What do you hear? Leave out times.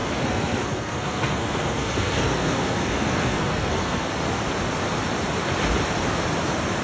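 Ocean surf: waves breaking and washing in close by, a steady rushing noise that swells and eases gently.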